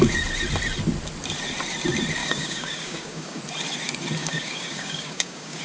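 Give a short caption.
Spinning reel being cranked as a hooked fish is reeled in, with a faint high whine that breaks off a couple of times.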